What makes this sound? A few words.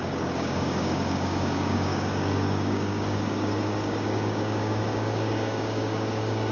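motorcycle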